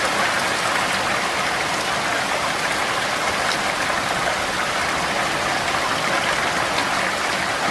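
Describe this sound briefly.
Heavy rain falling in a steady hiss.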